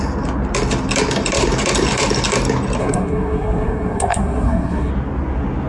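Stainless steel straw pushed down through the plastic lid of an iced coffee, clinking and rattling against the ice cubes for about two seconds. Two sharp clicks follow a little later, over a steady low hum.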